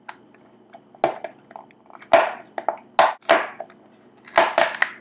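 A small retail box's packaging being opened by hand: a series of about six sharp crinkling, crackling tears. The loudest comes a little over two seconds in, and two close pairs follow.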